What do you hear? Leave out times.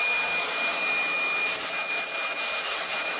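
Electric leaf blower running steadily, a rush of air with a high steady whine, blowing water off a freshly washed engine block to dry it.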